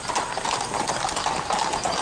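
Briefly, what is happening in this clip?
Horse hooves clip-clopping on hard ground in a quick, irregular patter, over the murmur of a crowd.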